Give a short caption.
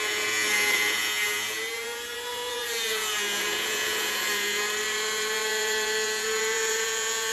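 Voto 21V cordless planer with a brushless motor, running steadily with a high whine, planing wood.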